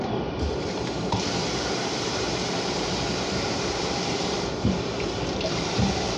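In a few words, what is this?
faucet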